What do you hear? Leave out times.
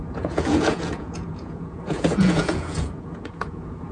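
Cardboard box flaps being opened and a paper card and envelope handled.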